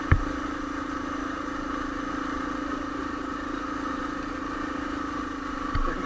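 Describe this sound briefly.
Suzuki DR650's single-cylinder engine running at a steady speed on a gravel road.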